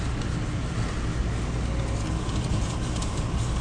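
Steady rumble of a moving passenger train heard inside the coach: wheels running on the rails and the car's running noise, with a few faint ticks.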